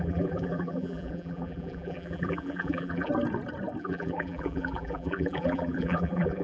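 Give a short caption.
Underwater audio on a scuba dive: divers' exhaled regulator bubbles rushing and gurgling past the camera over a steady water noise.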